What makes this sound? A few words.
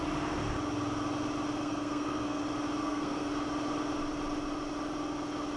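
engine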